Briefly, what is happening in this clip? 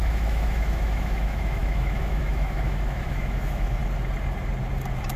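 2022 Dodge Challenger R/T's 5.7-litre HEMI V8 on its stock exhaust, heard from the cabin with the windows open.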